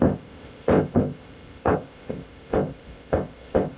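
Chalk tapping and scratching against a chalkboard as words are written: about ten short, faint taps at an uneven handwriting pace.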